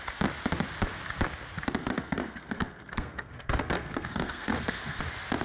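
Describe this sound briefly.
Aerial fireworks display: a rapid, nearly continuous barrage of shell bursts and bangs over steady crackling.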